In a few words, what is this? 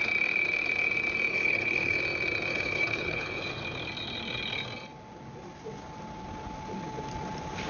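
milling machine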